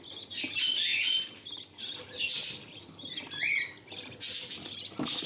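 Parrot nestlings in a nest box giving short, thin squeaky chirps, one of them rising. Between the chirps comes the scratchy rustle of the wood-shavings bedding being stirred as a chick is set back in.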